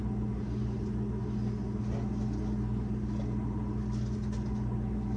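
Steady low electrical hum, with a few faint soft taps as strawberries are scooped by hand into a measuring cup over a stainless-steel stockpot.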